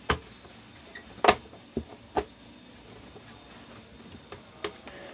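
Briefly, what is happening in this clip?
Irregular clicks and knocks as an induction cooker's glass-topped upper housing is lined up and pressed down onto its plastic base.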